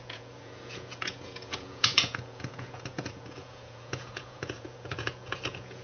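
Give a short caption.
Irregular small clicks, taps and brief scrapes as a screwdriver and fingers work at the metal heatsink on a Wi-Fi booster's circuit board, trying to pry it off, with the plastic housing knocking now and then. The clicks are sparse.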